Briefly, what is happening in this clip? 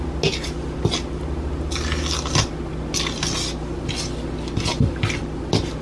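A metal fork stirring flour and water into a stiff, shaggy dough in a mixing bowl: irregular scraping with clicks of the fork against the bowl.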